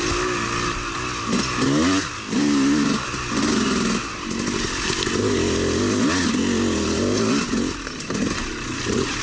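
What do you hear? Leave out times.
Yamaha YZ250 two-stroke dirt bike engine under way, its revs rising and falling over and over as the throttle is worked, with brief drops off the throttle, heard close up from the rider's helmet camera.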